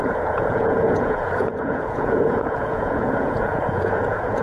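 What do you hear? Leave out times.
Muffled, steady rushing hum of water as picked up by a camera held underwater.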